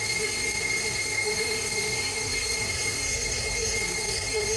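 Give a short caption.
A 64 mm electric ducted fan (GWS fan unit driven by a Cyclone Power CP400 brushless motor) whines steadily in flight, heard close up from the aircraft itself over a low rush of air noise.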